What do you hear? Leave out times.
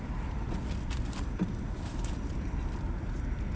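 Steady low wind rumble against the ice-fishing tent and the microphone, with a scattered handful of faint clicks.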